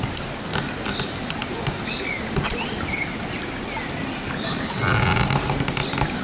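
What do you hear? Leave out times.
Outdoor field ambience.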